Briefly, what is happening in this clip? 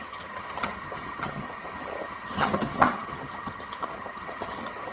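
A few light clicks and knocks of small objects being handled and set down on a wooden counter, among them a plastic bottle cap, over a faint steady room hum.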